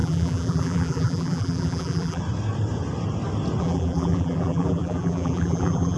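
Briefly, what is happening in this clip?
Passenger train running along the track, heard from aboard: a steady low rumble of wheels on rails.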